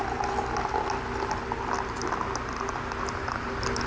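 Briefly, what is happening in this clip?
A few clicks and clinks as the cap of a glass Coca-Cola bottle is worked open.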